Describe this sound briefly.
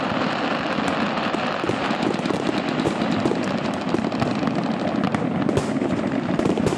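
Aerial fireworks display bursting in quick succession, a dense, continuous rattle of pops, crackles and bangs.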